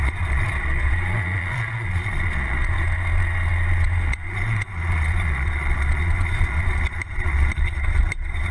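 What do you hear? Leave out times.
Polaris RZR Turbo side-by-side running hard on the move, its turbocharged twin-cylinder engine rising and falling in pitch as the throttle is worked, with a couple of brief lifts off the throttle.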